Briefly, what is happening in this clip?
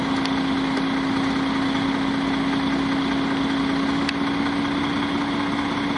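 A motor vehicle engine running steadily.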